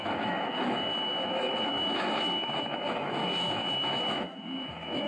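Shortwave static from a Tecsun S-2000 receiver tuned to 4865 kHz: a weak tropical-band broadcast buried in hiss and crackle, with a steady high whistle. The whistle is the heterodyne beat against the neighbouring station on 4862 kHz, 3 kHz away. The noise dips briefly about four and a half seconds in.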